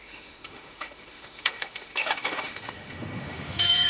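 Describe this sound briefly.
An electric bell rings in two bursts.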